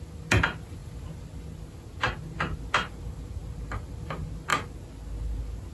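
Sharp clicks and light knocks of wood and tool on grand piano keys as a key-leveling bar is set across the key fronts. There is one louder knock about half a second in, then six lighter clicks, unevenly spaced, between about two and four and a half seconds in.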